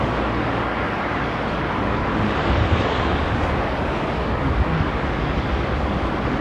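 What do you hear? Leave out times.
Steady outdoor background noise: an even hiss over a flickering low rumble, with no bird calls standing out.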